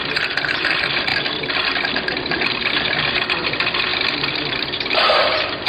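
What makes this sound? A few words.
tablet counter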